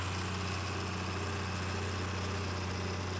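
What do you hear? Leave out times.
International Harvester 956 XL tractor's six-cylinder diesel engine running steadily as the tractor pulls a plough through the field, a constant low engine note.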